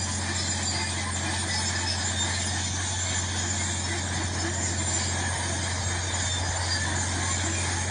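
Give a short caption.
Crawler tractor's diesel engine running steadily under load as it drags a deep-ripping plow through the soil.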